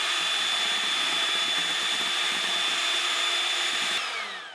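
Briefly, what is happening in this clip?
Electric hand mixer beating cake batter.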